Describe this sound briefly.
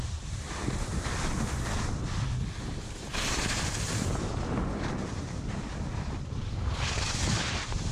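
Skiing downhill.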